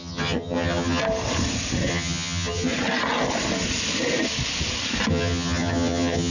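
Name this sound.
frying food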